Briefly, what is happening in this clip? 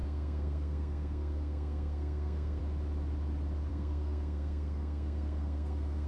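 Cessna 170B's 180 hp Lycoming O-360 engine and propeller running steadily in cruise flight, heard from inside the cabin as a constant low drone.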